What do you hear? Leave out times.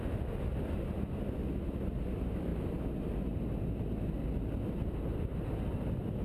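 BMW F650GS motorcycle riding at road speed: steady wind rush on the camera microphone over the running engine.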